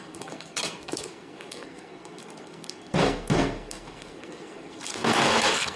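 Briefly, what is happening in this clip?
Spoon clinking and knocking against a glass jam jar.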